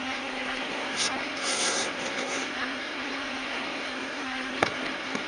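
Steady background hiss with a faint steady hum, broken by brief rubbing, scratching noises about one to one and a half seconds in and two small clicks about four and a half seconds in, typical of a handheld camera being handled.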